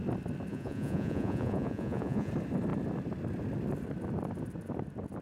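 Wind rushing over the microphone while riding a Vespa 300 scooter, steady and loud, with the scooter's single-cylinder four-stroke engine running underneath.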